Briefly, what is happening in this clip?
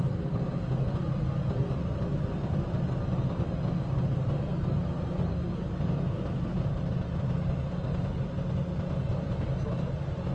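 Semi truck's Cummins X15 inline-six diesel running steadily at cruise, a constant low engine drone mixed with road noise.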